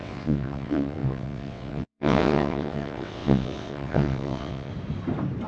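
Small waves slapping against the hull of a small fishing boat at sea, with wind on the microphone. The sound cuts out for a moment about one and a half seconds in and comes back a little louder.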